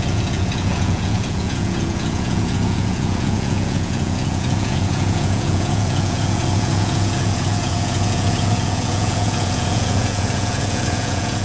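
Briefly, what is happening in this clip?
The 1953 Studebaker Commander's V8 idling steadily.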